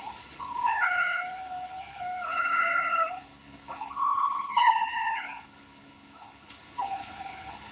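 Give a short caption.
Siberian husky crying repeatedly while mating.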